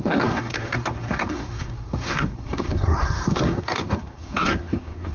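Footsteps picking through rubble and dry grass, with a string of about ten irregular sharp knocks and rattles from loose scrap metal and debris underfoot.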